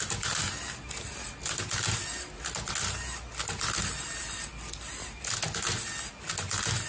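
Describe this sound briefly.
LEGO Mindstorms Robot Inventor cube-solving robot working a Rubik's Cube.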